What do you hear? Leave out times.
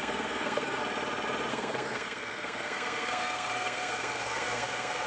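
Hockmeyer immersion mill running, its 10 HP explosion-proof motor driving the bead-filled milling head.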